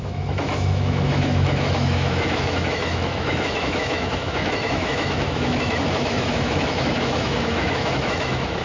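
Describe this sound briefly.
Series 87 Twilight Express Mizukaze diesel-electric train passing close by: a steady low engine drone under the noise of the running train, with wheels clicking over the rail joints.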